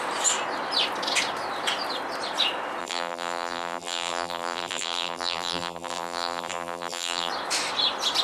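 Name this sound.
songbird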